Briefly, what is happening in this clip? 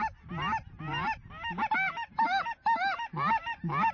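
Snow geese calling.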